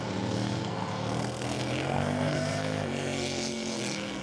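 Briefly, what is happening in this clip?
Mud truck's engine revving hard under load. Its pitch climbs and drops again and again.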